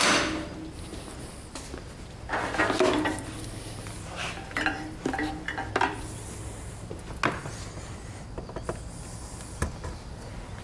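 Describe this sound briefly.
Workshop handling noise as a wood lathe is moved and set up.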